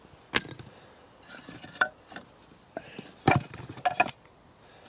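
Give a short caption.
Sticks of firewood knocking and clattering as they are handled and set down.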